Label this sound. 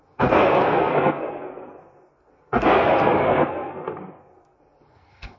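gunshot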